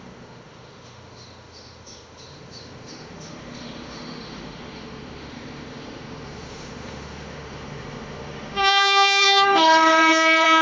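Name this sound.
train horn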